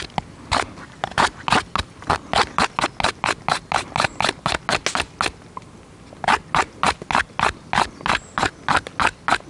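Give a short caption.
Knife blade scraping and shaving a thin wooden branch in repeated strokes.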